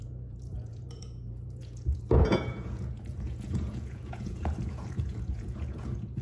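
A hand wire whisk beating egg yolks into a thick flour paste in a cut-glass bowl, its wires clinking and scraping against the glass in quick irregular ticks. A single sharp knock about two seconds in is the loudest sound, just before the whisking starts in earnest.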